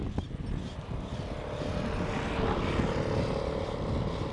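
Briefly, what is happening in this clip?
Wind buffeting the microphone.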